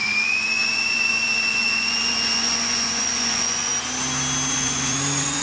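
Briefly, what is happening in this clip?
Electric ducted fan inside a 3D-printed turboshaft model running with a high whine that climbs in steps as the throttle is raised, over a lower steady hum.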